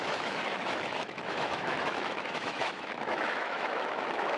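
Steady, thin hiss of noise heard from inside a moving car.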